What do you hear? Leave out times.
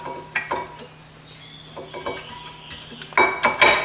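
Metal clinks and clicks of new brake pads being pushed between the spring clips of a disc-brake caliper bracket and seated.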